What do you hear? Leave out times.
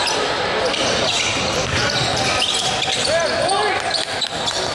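A basketball bouncing on a hardwood gym floor as players dribble.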